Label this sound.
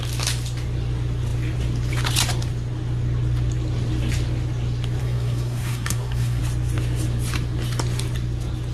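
foil wrapper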